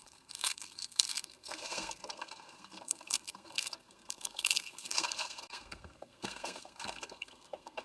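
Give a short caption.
Hard-boiled duck eggshells being cracked and peeled by hand over a bowl of water: scattered sharp clicks and crackles.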